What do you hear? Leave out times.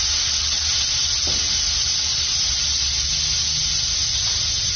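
Air-bag suspension hissing as compressed air rushes through the air-ride valves and bags, a steady hiss that fades slowly as the pressure evens out.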